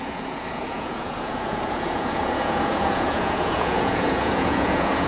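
Lorry engine running close by, a steady rumble that grows gradually louder.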